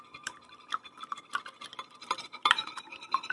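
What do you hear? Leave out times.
Wire balloon whisk beating eggs and milk in a glass bowl: fast, continuous clinking of the wires against the glass, which rings.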